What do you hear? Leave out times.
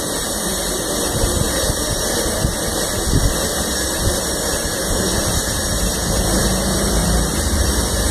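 Steady hiss that does not change, with a few soft low knocks here and there.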